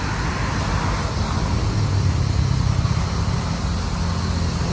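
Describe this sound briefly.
Wind buffeting a phone's microphone outdoors: an uneven low rumble that swells and fades in gusts.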